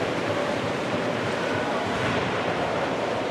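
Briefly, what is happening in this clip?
Steady wash of water splashing and churning in an indoor swimming pool as water polo players swim and fight for the ball, blended with the echoing hubbub of the pool hall.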